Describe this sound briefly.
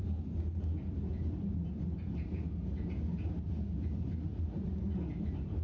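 Comeng electric suburban train running at speed, heard from inside the carriage: a steady low rumble of wheels on rails and running gear, with occasional faint clicks.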